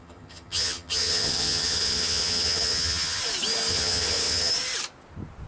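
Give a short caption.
Cordless drill running: a short burst.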